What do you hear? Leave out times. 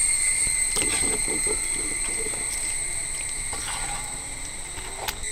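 Insects trilling steadily, a continuous high-pitched buzz, with a few scattered clicks and knocks.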